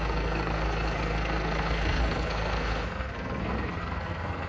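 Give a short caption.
A truck's diesel engine idling steadily. Its low hum shifts in tone a few times.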